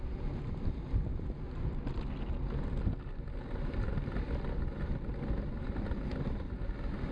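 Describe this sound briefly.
Steady wind noise buffeting the microphone of a camera mounted on a bicycle moving at about 15 mph, a continuous low rumble without let-up.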